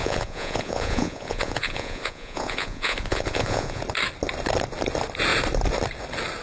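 An AR-style rifle and gear being handled while the shooter walks across sand: scattered light clicks, knocks and rattles, with no shots fired.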